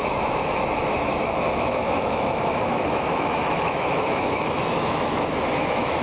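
Italian FS diesel locomotive's engine running steadily as the locomotive rolls slowly past at close range.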